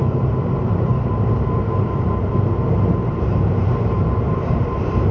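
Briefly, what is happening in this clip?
Duewag B80D light rail car running, heard from on board: a steady low rumble of wheels on track with a whine from the drive. The whine holds steady.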